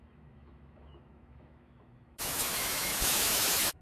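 Low, steady background noise, then about two and a half seconds in a loud burst of static hiss that lasts about a second and a half and cuts off suddenly, like a TV-static edit effect.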